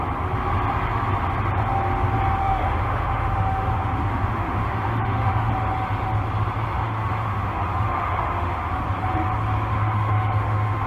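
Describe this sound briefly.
Steady low background rumble with a faint hiss above it.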